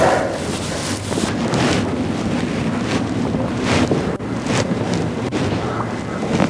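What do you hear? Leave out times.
Steady rushing noise with rustling and scattered soft knocks, like wind or fabric rubbing on a microphone.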